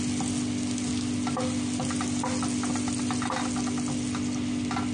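Butter sizzling as it melts in a hot metal pot, pushed around with a wooden spoon that knocks and scrapes against the pot several times. A steady low hum runs underneath.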